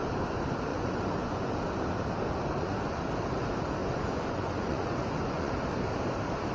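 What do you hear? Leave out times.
Steady rushing of flowing river water, an even unbroken hiss.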